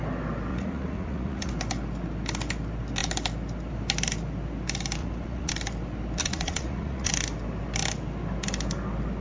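Shimano baitcasting reel's spool clicker ratcheting in about ten short bursts of rapid clicks, one burst every second or less, as the spool is turned under the thumb.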